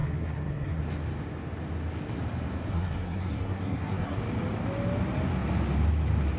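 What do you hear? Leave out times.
Scania K230UB city bus heard from inside the passenger cabin while under way: its rear-mounted five-cylinder diesel engine runs continuously with road and tyre noise.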